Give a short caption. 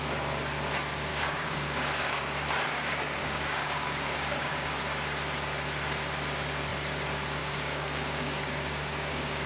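Dreher S 34/52 SRV granulator (plastic cutting mill) running, a steady mechanical hum and hiss.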